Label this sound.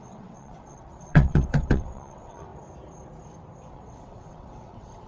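door knock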